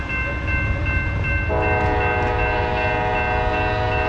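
Diesel locomotive air horn sounding a multi-note chord that comes in about one and a half seconds in and holds, over the low rumble of the locomotive's diesel engine. A steady high ringing tone runs from the start.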